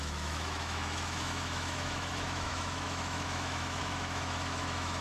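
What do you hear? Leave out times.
Tractor engine running steadily under load while pulling a disc harrow across a field.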